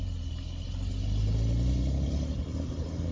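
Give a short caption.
A car engine revving loud and deep.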